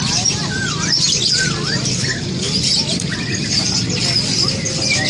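Many caged songbirds chirping and calling at once, with a few looping whistles about a second in, over a steady low hum.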